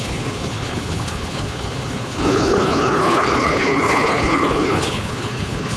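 High-output gas wok burner roaring steadily. About two and a half seconds in it grows louder for a couple of seconds while the wok is tipped off the open flame. A few short metal clicks from the wok and ladle come near the end.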